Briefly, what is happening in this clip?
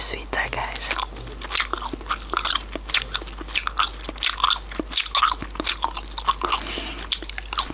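Close-miked gum chewing.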